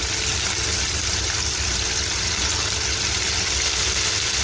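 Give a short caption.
Onions, tomatoes and freshly added bitter gourd (ampalaya) slices sizzling in oil in a frying pan, a steady hiss.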